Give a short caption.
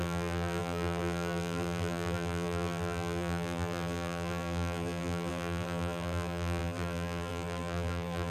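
Mahindra B-275 DI tractor's three-cylinder diesel engine running steadily under way, heard from the driver's seat.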